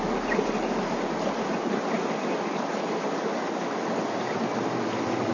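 River water rushing over a low rock ledge in a small cascade, a steady, even rush.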